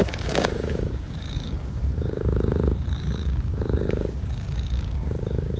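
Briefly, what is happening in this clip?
Tortoiseshell cat purring steadily while being stroked.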